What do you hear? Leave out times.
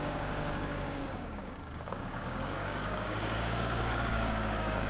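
Kubota L4060 compact tractor's four-cylinder diesel engine running while the hydrostatic tractor is driven in its lowest range.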